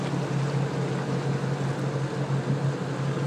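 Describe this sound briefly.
Boat motor running steadily at low speed with a constant low hum, over a wash of water noise.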